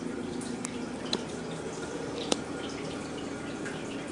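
Overflowing toilet: water running and trickling steadily, with a few sharp drips.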